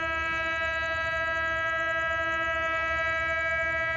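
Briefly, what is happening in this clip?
Diesel passenger train approaching from a distance: a low engine rumble under a chord of steady high droning tones that hold unchanged throughout.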